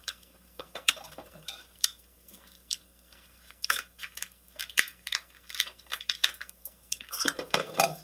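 King crab leg shells cracking and snapping during close-up eating, with chewing in between; many separate sharp cracks, a dense run of them near the end the loudest.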